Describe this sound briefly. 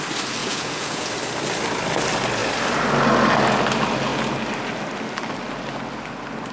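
Mitsubishi ASX SUV driving slowly past on a dirt forest track.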